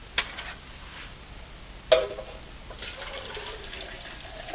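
Water just off the boil being emptied out of a metal cook pot: a light clink as the pot is lifted off the stove, a knock about two seconds in, then water pouring out for a couple of seconds.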